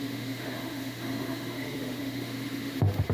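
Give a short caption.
Steady hum of a running ceiling fan.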